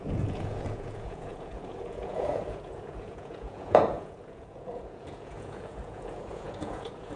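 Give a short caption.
Boiled rice being tipped from a steel tray into an aluminium cooking pot, layered over the curry: a soft sliding rush of rice with scattered knocks and scrapes of the tray's metal rim against the pot.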